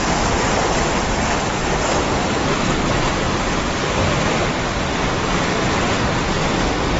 East Lighthouse, Battery Parade, Whitby, UK - east pier falling tide
east pier falling tide ... dpa 4060s clipped to bag to zoom h5 ...